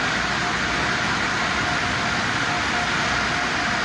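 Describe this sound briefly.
Car wash tunnel air dryer blowers running: a steady rush of blown air with a faint constant whine.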